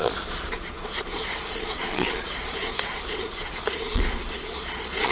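Steady hiss of rain with distant construction-site noise, and a dull low bump of camera handling about three and a half seconds in.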